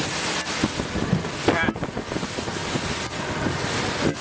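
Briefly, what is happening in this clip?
Wind buffeting the microphone of a small boat out on choppy sea, with waves slapping and splashing against the hull.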